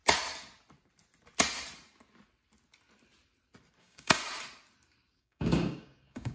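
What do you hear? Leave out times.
A hand stapler snapping staples into the foil-faced flap along the seam of a fiberglass duct board duct.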